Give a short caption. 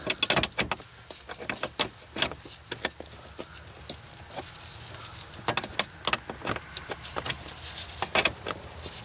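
Small metal clicks and taps of a 17 mm wrench working a nut in short strokes, tightening a fastener up snug.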